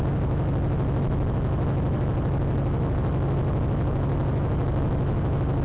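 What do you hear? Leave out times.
Car cabin driving noise as picked up by a cheap rear-view-mirror dash cam's built-in microphone: a loud, steady low rumble with a hum, in terrible audio quality.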